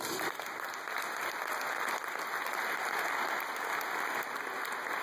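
Large audience applauding, a dense patter of hand claps with a few sharp, loud claps close by in the first second.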